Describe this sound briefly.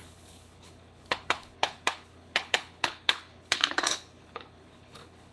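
Clear plastic chocolate molds knocked against a metal sheet pan and chocolate bars clattering down onto it as they are turned out.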